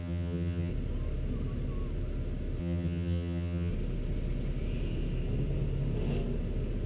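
Car engine idling with a steady low rumble, heard from inside the cabin as the car creeps forward at low speed.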